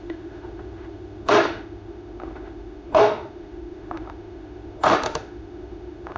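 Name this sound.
metal nuts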